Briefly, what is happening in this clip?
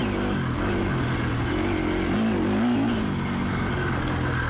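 Loud, steady rumble of a mountain bike being ridden, heard through the rider's camera.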